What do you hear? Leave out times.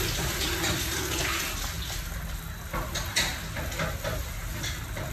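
Pot of meatball and vegetable soup boiling hard: a steady bubbling with scattered small pops.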